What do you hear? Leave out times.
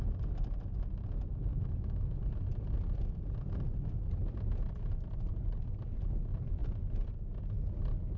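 Car driving on a gravel road, heard from inside the cabin: a loud low tyre and road rumble with stones clicking and pinging against the car.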